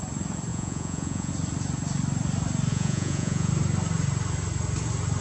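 Outdoor ambience: a steady low rumble that grows a little louder in the middle, under a continuous high insect buzz.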